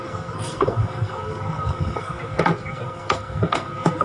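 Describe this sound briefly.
Screwdriver turning a screw up into a plastic electric-fan stand to fasten the motor bracket: a run of irregular small clicks and knocks of metal on plastic.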